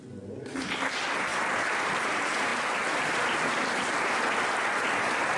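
Audience applauding: the clapping breaks out less than half a second in and quickly settles into steady, dense applause.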